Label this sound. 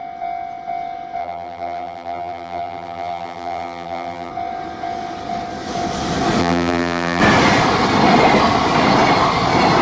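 freight train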